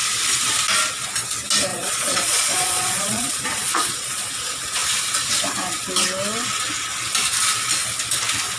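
Vegetables stir-frying in oil in a metal frying pan: a steady sizzle, with a metal spoon knocking and scraping against the pan a few times as they are stirred.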